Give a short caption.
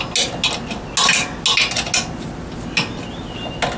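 Socket ratchet wrench clicking in quick runs of strokes as bolts are tightened.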